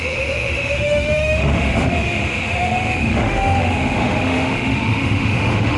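Electric subway train accelerating away from a station, heard from inside the car: a whine rising steadily in pitch as it picks up speed, over the steady rumble of wheels on rail in the tunnel.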